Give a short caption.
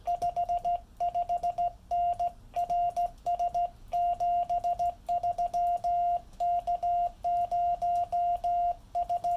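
10 GHz amateur radio rig.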